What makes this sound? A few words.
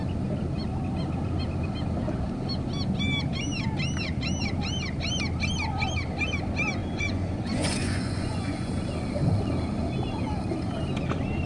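bird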